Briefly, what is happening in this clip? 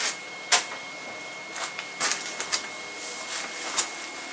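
Footsteps on wooden floorboards and the handling of a handheld camera: a string of irregular soft clicks and knocks.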